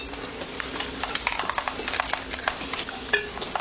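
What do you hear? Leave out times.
Spoons and cutlery clinking and scraping on china bowls and plates as several people eat at a table, with many small sharp clicks throughout and a faint low hum underneath.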